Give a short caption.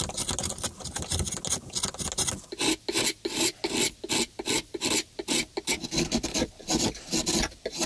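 Steel bench chisel paring and scraping the curved beech body of a hand plane.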